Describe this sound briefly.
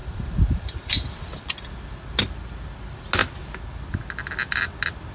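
Tongue-and-groove pliers clicking against the metal and plastic pipe-union fittings of a backflow preventer as the unions are tightened: scattered sharp clicks.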